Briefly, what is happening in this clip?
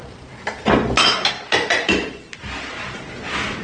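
Kitchen clatter: metal cutlery clinking as it is picked from a drawer tray, with dishes and glass jars knocked and set down, in many short bursts with pauses between.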